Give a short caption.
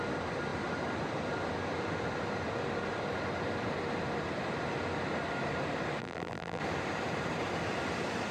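E7/W7-series Hokuriku Shinkansen train pulling out of the station and gathering speed.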